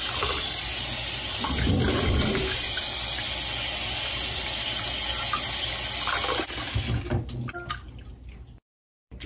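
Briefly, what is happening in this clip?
Kitchen tap running steadily into a bowl of water in a stainless steel sink while raw steak is rinsed and swished by hand.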